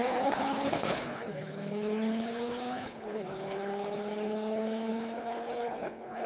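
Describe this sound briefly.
Rally car engines driven hard, revving up and dropping back through quick gear changes again and again.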